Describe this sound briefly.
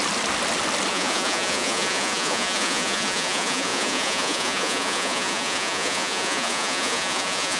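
Creek water rushing and splashing over the ridges of a concrete block-ramp fishway in a box culvert, a steady, loud rush of white water.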